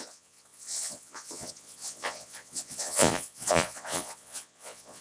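Scissors cutting into a plastic courier mailer bag, the plastic crinkling and rustling in short irregular bursts.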